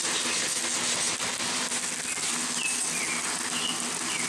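Chicken sizzling faintly on a wire grill over charcoal embers, with a few short, falling bird chirps about three seconds in.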